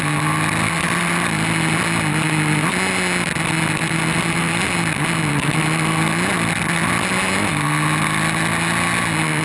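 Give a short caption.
150 cc pit bike's single-cylinder four-stroke engine at racing revs, heard close up from the bike itself: it holds high revs, drops off into each corner and climbs again on the way out, over and over.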